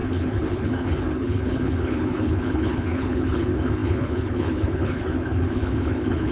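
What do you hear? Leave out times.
Long acrylic press-on fingernails scratching a flaky scalp through curly hair.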